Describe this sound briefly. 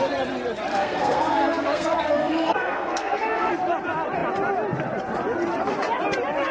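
A crowd of many voices shouting over one another, continuous and loud, with a few sharp knocks among them.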